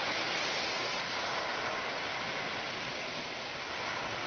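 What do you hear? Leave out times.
Small sea waves breaking and washing up a sandy beach.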